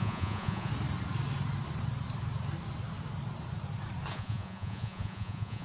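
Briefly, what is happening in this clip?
Outdoor ambience: a steady high-pitched drone over a low engine rumble of motor traffic.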